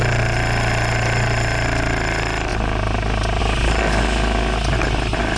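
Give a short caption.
Motor scooter engine running steadily.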